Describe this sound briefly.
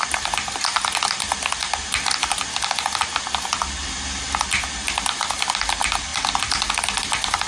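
Fast continuous typing on a split mechanical keyboard.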